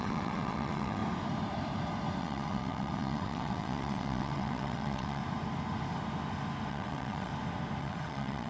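CLAAS Lexion 7500 combine harvester running steadily while harvesting, an even mechanical drone with a faint steady hum in it.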